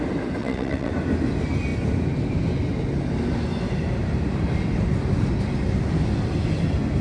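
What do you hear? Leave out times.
Double-stack intermodal freight train rolling steadily past on its well cars. The wheels on the rails give a continuous rumble, with occasional clicks over the rail joints.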